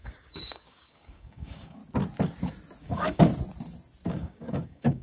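Handling noise from a plastic bait boat hull as it is lowered onto the water and set afloat: a run of irregular knocks and thuds, loudest about three and a half seconds in. A short high beep sounds under a second in.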